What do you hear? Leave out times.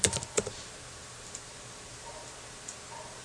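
Typing on a computer keyboard.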